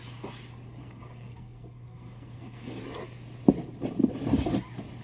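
Comic books being handled and shuffled: soft paper rustling, a light knock about three and a half seconds in and more handling just after, over a low steady hum.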